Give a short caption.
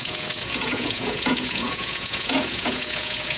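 Potato-and-cheese patties sizzling steadily as they fry in oil in a skillet. Short ringing tones of wind chimes come and go over the sizzle.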